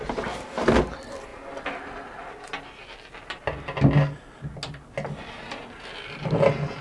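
Handling noise from an AIO liquid cooler being moved about on a desk: its radiator, pump block, tubes and cables rustle and knock softly, with a few louder knocks spread through.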